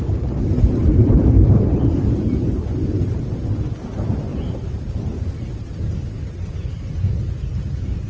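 Rolling thunder over steady rain: a low rumble swells about a second in, then slowly fades away.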